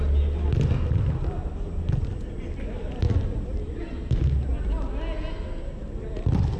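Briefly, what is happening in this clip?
A volleyball being struck by players' hands and forearms in a rally on a sand court.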